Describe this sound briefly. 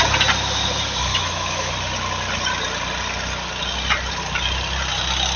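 Massey Ferguson 9500 tractor's diesel engine running under load as it drags a tine cultivator and levelling plank through loose soil. Loud while close.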